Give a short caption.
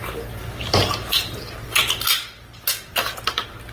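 Crab shell being cracked and eaten: irregular sharp cracks and crunches of shell, a dozen or so spread out, with chewing between them.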